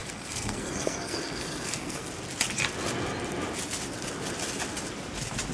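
Kittens scuffling and tussling on a soft blanket: light rustling and pattering with scattered soft taps, the sharpest a little under two and a half seconds in, and a faint high chirp about half a second in.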